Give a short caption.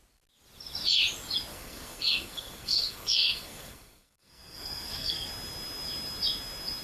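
Small birds chirping.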